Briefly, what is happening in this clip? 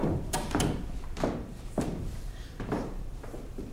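Footsteps and light thuds of people moving about a stage.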